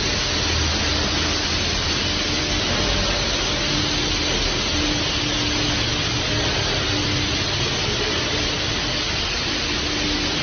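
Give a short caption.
Steady hiss with a faint low hum that comes and goes: background noise of a large room.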